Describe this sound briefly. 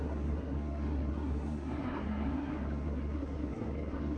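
Steady low hum of a running CNC lathe's motors.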